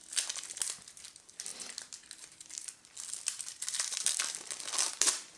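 Plastic shrink wrap being pulled and torn off a deck of game cards by hand: a run of irregular crinkles and crackles, loudest near the end.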